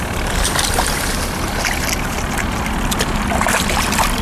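Water splashing and lapping beside a kayak as a hooked bass thrashes at the surface, with a few short sharp splashes or knocks at about a half, one and a half and three seconds in.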